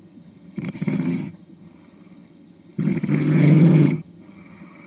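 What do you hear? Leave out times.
A person snoring.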